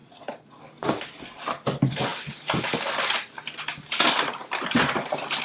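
Paper and plastic packaging rustling, with light knocks of boxed parts being handled, as a cardboard shipping box of computer parts is rummaged through. The rustles come in irregular bursts from about half a second in.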